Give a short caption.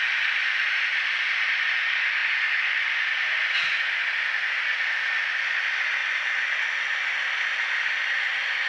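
Recorded diesel railcar engine sound played by the HO-scale KiHa 82 model's ESU LokSound V3.5 sound decoders through their small onboard speakers: a steady, hissy running noise with almost no bass.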